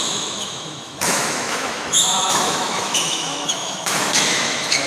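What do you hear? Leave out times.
Badminton play in a large indoor hall: repeated sharp racket-on-shuttlecock hits, echoing in the hall, with spectators' voices and shouts between them.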